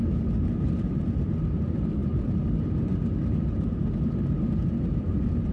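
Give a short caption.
Cabin noise of an Airbus A320-family jet airliner taxiing on the ground, its engines at low thrust: a steady low rumble with a faint steady whine above it.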